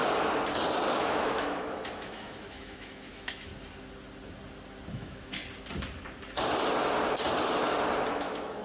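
CZ P-07 9×19 mm pistol fired four times in an indoor range. Two shots come about a second apart, then two more about six seconds later, each with an echoing tail.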